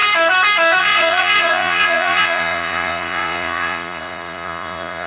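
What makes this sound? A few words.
truck horn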